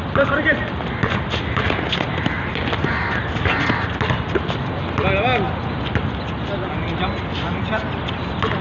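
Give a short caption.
A basketball bouncing repeatedly on a hard outdoor court as players dribble and pass, in sharp irregular thuds, with players' voices calling out now and then.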